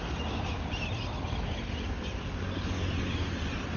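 Steady city street traffic noise with a low rumble of passing vehicles.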